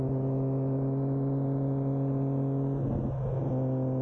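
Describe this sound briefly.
2004 Honda CBR1000RR Fireblade's inline-four engine through a Jardine titanium aftermarket exhaust, running loud and steady under way, its pitch slowly climbing.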